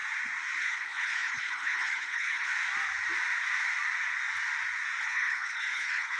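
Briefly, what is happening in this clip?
Many crows cawing at once, merging into a dense, unbroken chorus.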